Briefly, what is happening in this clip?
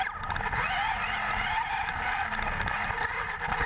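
Traxxas Slash 4x4 RC truck's electric motor and drivetrain, recorded on board, whining up and down in pitch with the throttle. Many sharp knocks and rattles from bumps and landings on the dirt run through it. The truck runs on a 6-cell NiMH pack.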